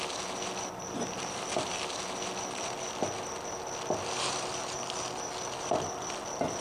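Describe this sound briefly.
Knife slicing cooked chicken liver on a thick wooden chopping block.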